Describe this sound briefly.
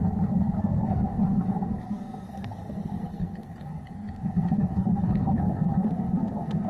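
Scuba breathing through a demand regulator underwater: a brief hiss on each inhale.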